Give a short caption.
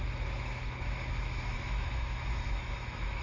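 Fast rescue boat running at speed: a steady engine drone under water rushing and spraying along the hull, with wind buffeting the microphone.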